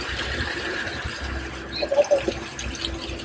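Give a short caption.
Water running and splashing steadily, a continuous hiss.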